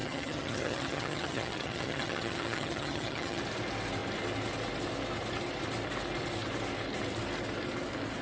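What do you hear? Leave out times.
Peanut color sorter machine running, a steady loud mechanical noise with a dense fine rattle of peanut kernels pouring from its outlet chutes.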